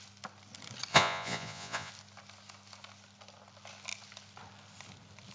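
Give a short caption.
Small hammer striking a hard object: seven sharp blows that come closer together. Quieter handling and rustling follow.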